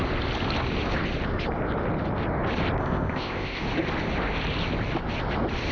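Surfboard riding through whitewater on a wave: water rushing and spraying past a GoPro's microphone with wind on it, a loud steady rush with no let-up.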